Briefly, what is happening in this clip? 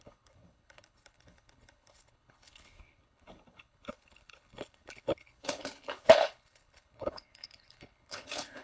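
Wooden toy trains and track being handled by hand: light clicks and knocks.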